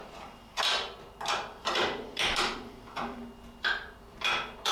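A spanner tightening the nuts that hold a table saw's fence rail onto its mounting bolts: a run of sharp clicks, roughly two a second at uneven spacing, each dying away quickly.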